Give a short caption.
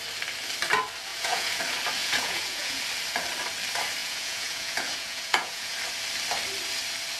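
Chopped onions sizzling in hot oil in a kadai, the sizzle starting suddenly as they go in. A slotted steel spatula scrapes and clicks against the pan now and then as they are stirred.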